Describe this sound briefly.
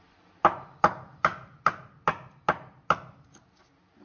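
Wooden mallet striking a steel chisel to chop a mortise in a wooden plank.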